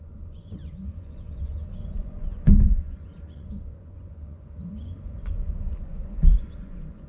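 Two dull thumps from a Tesla Model 3, about four seconds apart, heard as the brake is tapped while creeping at 3–4 mph on the car's first drive of the day. Birds chirp throughout.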